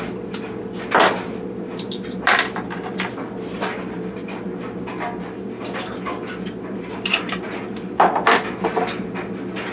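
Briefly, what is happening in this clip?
Small metal sewing-machine parts and hand tools clicking and clinking on a workbench as parts are handled and fitted to the underside of a Singer 127, with a few sharper knocks among them. A steady low hum runs underneath.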